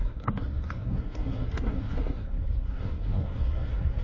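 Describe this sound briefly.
Wind buffeting the microphone in a steady low rumble while a mountain bike is ridden, with scattered clicks and rattles from the bike over rough trail.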